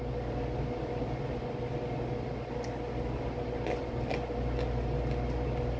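Steady machine hum with a constant low tone, like a fan or air conditioner running in a small room, with a few faint clicks about three to four seconds in.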